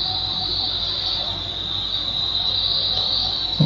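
Steady high-pitched insect-like trill in the background, with a brief low sound near the end.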